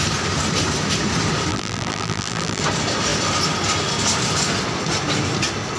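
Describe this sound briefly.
Freight train of tarpaulin-covered wagons rolling past at close range, the wheels clattering over the rail joints, with a thin steady whine.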